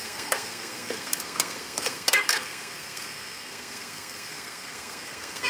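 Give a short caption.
Metal spatulas scraping and clicking against a shallow steel pan as corn kernels are stir-fried, over a steady street hum.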